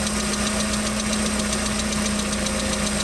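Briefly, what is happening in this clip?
Mercruiser 3.0L inline-four marine engine running at idle with a persistent ticking noise of unknown cause.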